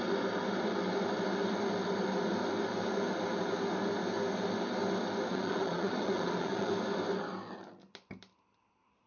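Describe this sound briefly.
Handheld butane cartridge torch burning with a steady hiss while heating a tungsten carbide tip for brazing with brass rod.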